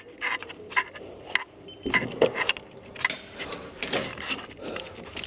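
Rustling with a run of sharp clicks and knocks, from a handheld camera being carried and handled on the move.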